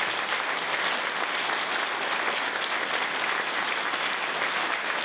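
A large audience in a packed hall applauding, a dense, steady clapping that holds at full strength throughout.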